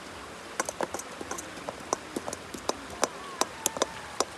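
A stone knocking and clinking irregularly against a metal pan, about four sharp knocks a second, each with a short metallic ring.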